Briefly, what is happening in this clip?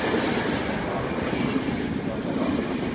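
Frecciabianca passenger train passing close by along the platform.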